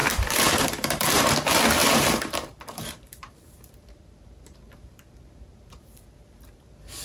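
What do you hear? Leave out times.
A foil potato-chip bag crinkling as it is pulled open.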